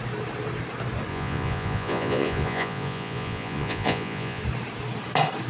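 Miniature stainless-steel pot and lid clinking twice as it is handled and set down on a counter, the second clink the louder, after some light handling noise.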